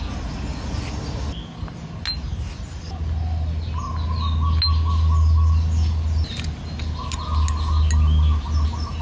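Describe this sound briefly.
Scooter variator rollers being set one at a time into the ramps of an aluminium variator housing.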